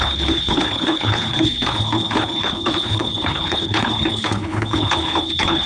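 A stick stirring egg mixture and molasses in a metal bucket, giving frequent light knocks and scrapes several times a second, over a steady high-pitched tone that breaks off briefly a few times.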